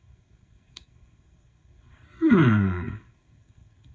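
A man's short wordless vocal sound, falling steeply in pitch, a little past halfway. Around it is low room quiet, with one faint click about a second in.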